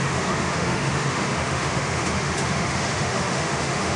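Steady low hum and hiss of background noise, with a faint click near the end.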